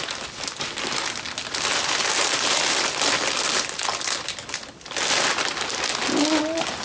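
Packaging crinkling and rustling in irregular handfuls as a new item is taken out and unwrapped.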